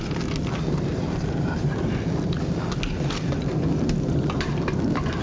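Steady low rumbling background noise with faint, scattered ticks and crackles over it, the kind of dull din that stands for distant bombardment in a war film.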